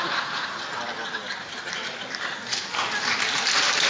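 Live comedy audience reacting to a punchline: faint crowd noise, then scattered hand-clapping starting about three seconds in and building.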